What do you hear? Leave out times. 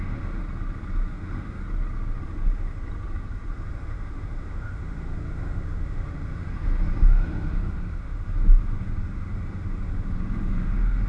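ATV engines running: a steady low idle throughout, with louder swells now and then as a quad works through a muddy pond.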